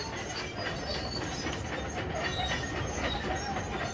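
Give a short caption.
Heavy construction machinery at work: a steady engine noise mixed with many short, high-pitched metallic squeaks.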